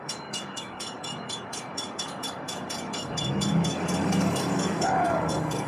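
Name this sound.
crossing bell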